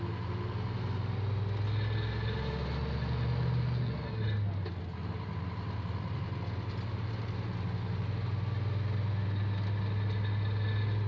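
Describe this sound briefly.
Scania K310 coach's diesel engine pulling hard under full load.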